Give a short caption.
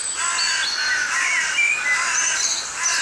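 Several birds chirping and calling at once, many short high chirps and trills over a faint background hiss.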